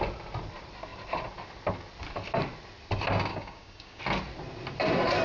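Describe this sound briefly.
Irregular hollow knocks and thumps of someone stepping through a caravan's interior.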